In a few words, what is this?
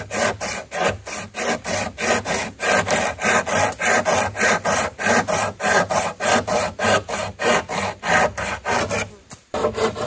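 hand saw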